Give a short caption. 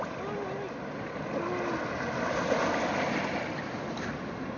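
Surf washing up a sandy beach in swells, each wave building and fading.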